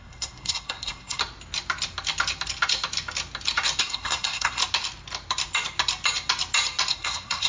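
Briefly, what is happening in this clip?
Hydraulic bottle jack being pumped with its steel handle to lift a heavy safe door. A few scattered clicks and handling knocks come first.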